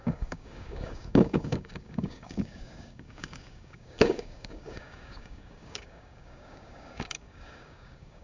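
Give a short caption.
Footsteps with rustling, irregular thumps and crunches of people walking out through the brush.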